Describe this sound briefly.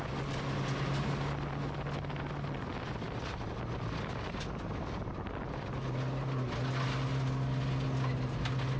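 Ford Fiesta ST rally car engine, heard from inside the cabin, running hard on a gravel stage.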